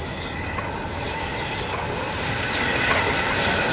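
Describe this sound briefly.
LNER A3 Pacific steam locomotive 60103 Flying Scotsman running with a train of coaches and approaching: a low rumble that grows steadily louder.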